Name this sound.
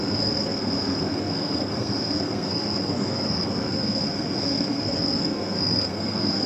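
cricket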